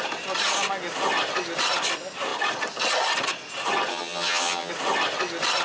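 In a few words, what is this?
woodworking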